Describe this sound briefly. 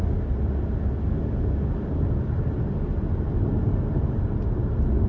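Steady road and tyre noise of a car cruising on a highway, heard from inside the cabin.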